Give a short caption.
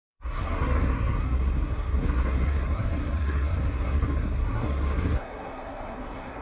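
Honda Africa Twin parallel-twin motorcycle riding along, a steady dense engine-and-road noise with heavy low rumble.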